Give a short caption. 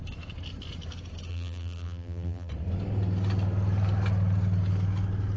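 A motor vehicle passing close by.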